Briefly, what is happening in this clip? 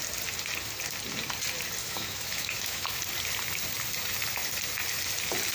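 Chopped onions, dried red chillies, green chillies and tempering seeds sizzling in hot oil in a frying pan, the sizzle growing louder as it goes.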